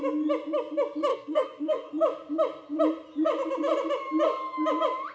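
Gibbons calling together: a rapid run of short hooting notes, about four a second, each dropping in pitch, over a lower steady hoot. Toward the end, long drawn notes with sharp upward swoops.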